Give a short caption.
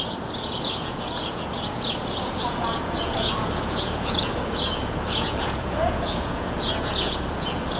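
House sparrows chirping.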